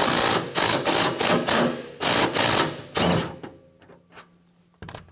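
Cordless DeWalt impact driver loosening a hinge bolt: a run of short, loud hammering bursts for about three seconds, then a quieter steady motor whir that stops about five seconds in.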